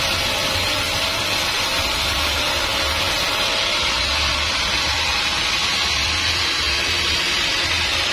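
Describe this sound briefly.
Band sawmill running: a steady rushing noise from the motor and moving blade with a low, uneven rumble underneath, unchanged throughout.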